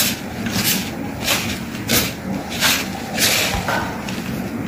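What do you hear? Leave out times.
Hands squeezing and mixing crumbly wheat-flour dough with chopped radish leaves and mustard oil in a steel plate.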